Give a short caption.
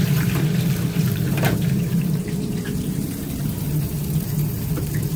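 Steady commercial-kitchen noise: a low hum from the extraction hood with a hiss of food frying, onion rings in a deep fryer and cheeseburger patties on a flat-top griddle.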